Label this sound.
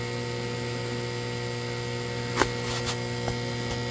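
mains hum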